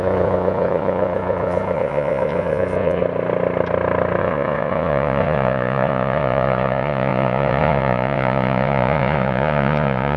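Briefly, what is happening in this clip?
Air ambulance helicopter flying close, its rotor beating and turbine running steadily.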